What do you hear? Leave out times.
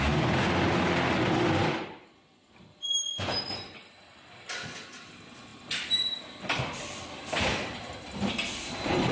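Concrete block-making machine working through its cycle.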